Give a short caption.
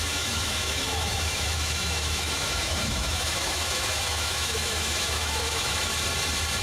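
Steady low hum and hiss of a sleeper train standing at a station platform.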